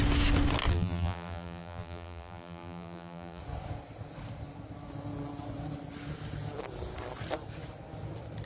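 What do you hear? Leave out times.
Vinyl soffit panels rattling and clicking as gloved hands push and snap them back into place under the eave, over a steady low rumble.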